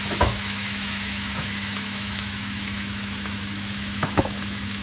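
Steady sizzling hiss from a hot pot on the stove, ghee heating in the bottom under parboiled rice, with a steady low hum underneath. A few light clicks of a metal spoon against the pot, a pair of them about four seconds in, as ghee is spooned in.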